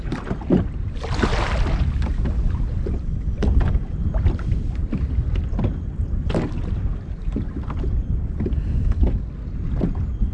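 Wind rumbling on the microphone aboard a fishing kayak, with water lapping and scattered light knocks against the hull. A short hiss comes about one and a half seconds in.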